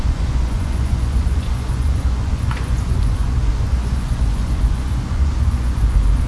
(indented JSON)
{
  "title": "Friedhof der Sophiengemeinde, Ackerstraße, Mitte, Berlin, Deutschland - Ackerstraße, Berlin - Cemetary at night",
  "date": "2007-09-23 22:30:00",
  "description": "Ackerstraße, Berlin - Cemetary at night. Crickets, passers-by, qiet traffic, wind in the trees, distant tram.\n[I used an MD recorder with binaural microphones Soundman OKM II AVPOP A3]",
  "latitude": "52.53",
  "longitude": "13.39",
  "altitude": "40",
  "timezone": "Europe/Berlin"
}